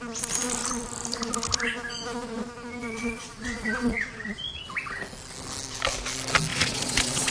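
Wasp's wings buzzing in flight, a wavering drone that runs until about three and a half seconds in, fades, and returns lower near the end, with a few short high chirps over it.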